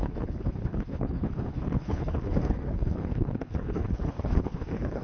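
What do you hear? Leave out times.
Wind buffeting the microphone of a rider moving at speed: a loud, dense rumble with no breaks.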